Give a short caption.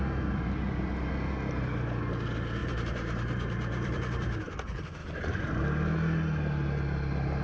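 Can-Am 6x6 ATV's V-twin engine running while the machine floats in a river, the throttle worked up and down.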